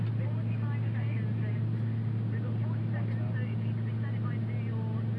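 Steady low drone of an aircraft's engines heard from inside the cabin, with faint voices murmuring in the background.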